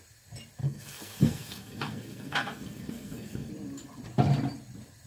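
Shredded beef in tomato sauce sizzling gently in a nonstick frying pan, with a silicone spatula stirring and scraping through it in several short strokes.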